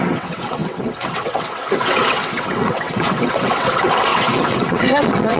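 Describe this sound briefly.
Sea water sloshing and slapping against a small boat's hull, with wind on the microphone.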